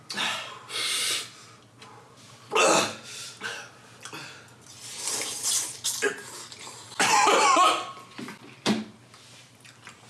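A man coughing several times and breathing hard, a reaction to the burning heat of extra-spicy ramen. Sharp coughs come about 2.5 seconds in and again near the end, with a longer coughing fit a little before that.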